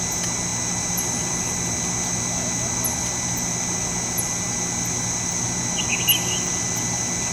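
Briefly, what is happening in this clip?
Insects trilling in a steady high-pitched chorus over a low steady hum.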